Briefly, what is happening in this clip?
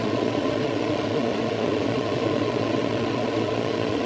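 Steady whirring hum of a running kitchen appliance's fan or motor.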